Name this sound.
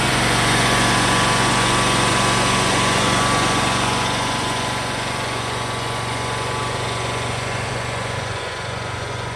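lawn mower engine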